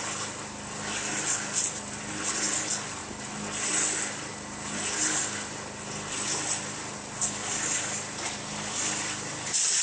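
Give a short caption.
Bearcat SC-3206 chipper shredder running on its 18 hp Duramax engine while branches are fed in.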